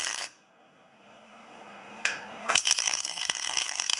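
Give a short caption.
MIG welder laying tack welds on steel channel.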